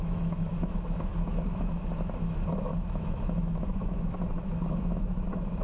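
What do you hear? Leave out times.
Foxbat light aircraft's engine and propeller running steadily at low power while taxiing.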